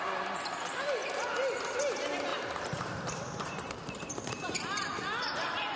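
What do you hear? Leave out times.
Live sound of an indoor futsal match in a large, echoing hall: the ball being kicked and bouncing on the hard court, with players shouting to each other throughout.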